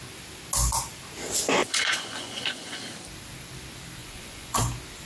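Small magnet balls clicking against each other as a magnetic-ball leg is fitted against the body of a sculpture: a sharp click about half a second in, a short run of clicks around two seconds, and another sharp click about four and a half seconds in.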